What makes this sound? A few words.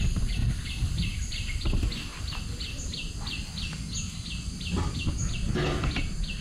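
animal call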